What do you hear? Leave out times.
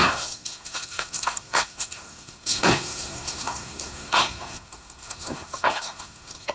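Irregular clicks, taps and rustling from plastic electrical connectors and a wiring harness being unclipped and moved by hand in a car engine bay, with a few sharp clicks standing out among quieter handling noise.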